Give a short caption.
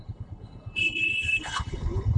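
Royal Enfield Meteor 350's single-cylinder engine idling with a steady low pulsing rumble in city traffic.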